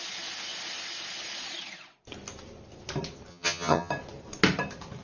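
Electric hand blender with a whisk attachment running steadily in runny batter in a glass bowl. It is switched off about two seconds in and winds down, followed by a few light knocks.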